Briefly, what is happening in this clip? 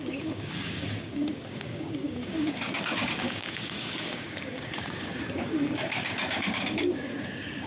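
Domestic pigeons cooing, with three bursts of rapid wing-flapping and splashing as they bathe in a shallow puddle.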